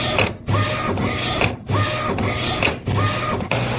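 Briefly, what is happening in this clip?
Thermal label printer running.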